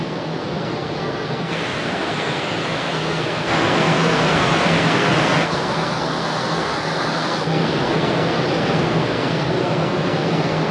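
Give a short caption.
Wind and rushing water on the open deck of a large car ferry under way, over a steady low hum from the ship.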